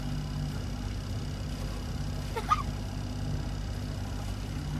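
A sailboat's engine running with a steady low drone, and about two and a half seconds in one short, high-pitched rising cry.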